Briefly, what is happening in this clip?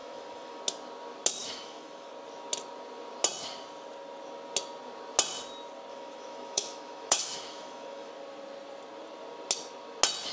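Hammer upsetting a rivet through layered sheet metal on an anvil.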